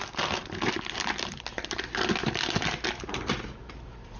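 Foil wrapper of a Pokémon booster pack crinkling as the cards are pulled out of it, a run of sharp crackles that dies away about three and a half seconds in.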